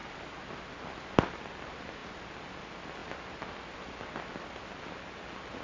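Steady hiss of an old film soundtrack, with one sharp pop about a second in and a few faint ticks later on.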